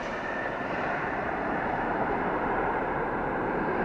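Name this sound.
jet airliner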